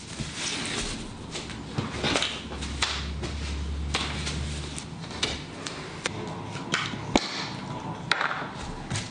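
A large framed mirror being handled and laid down on a protective floor covering: rustling swishes with a series of sharp knocks and clicks, most of them in the second half.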